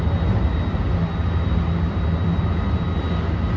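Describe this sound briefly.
Interior running sound of a JR West 223 series 2000-subseries motor car: a steady low rumble of wheels and bogies on the rails, with thin steady whines from the Hitachi IGBT VVVF inverter and traction motors.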